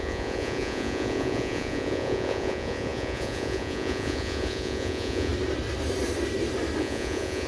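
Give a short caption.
Freight cars of a CSX mixed manifest train rolling past at a steady pace: a continuous loud rumble of steel wheels on rail, with a thin high wheel squeal coming and going.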